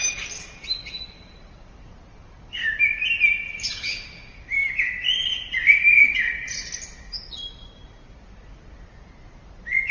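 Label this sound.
bird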